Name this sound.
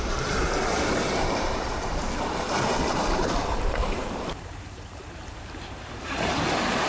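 ocean waves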